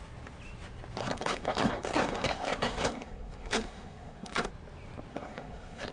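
Large sheet of hollow chrome vinyl wrap film crinkling and crackling as it is handled and stretched over a boat hull. A burst of crackles comes in the middle, then two single crackles.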